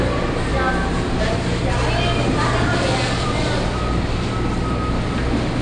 小康市場, Nantun Dist., Taichung City - walking in the market
walking in the market, traffic sound, Public retail market, Binaural recordings, Sony PCM D100+ Soundman OKM II